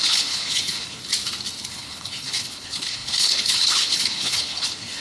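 Steel weapons and plate armour clashing in armoured combat: a few sharp metallic clanks, one about a second in, a quick flurry a little past the middle, and another at the end.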